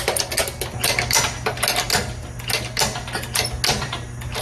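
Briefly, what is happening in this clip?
Rapid, irregular clicking and ticking from a chain lifting rig as it hoists a car on a 3D printed plastic nut and bolt.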